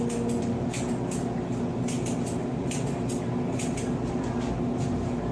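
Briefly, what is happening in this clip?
Barber's scissors snipping hair in quick runs of sharp clicks, over a steady low electric hum.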